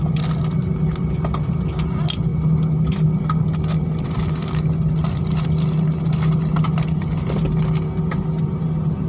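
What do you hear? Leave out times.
Cabin noise inside an Airbus A320-family jet on its landing roll: a steady low engine and airframe hum with a fainter steady tone above it, dotted with small clicks and rattles from the cabin as it rolls down the runway.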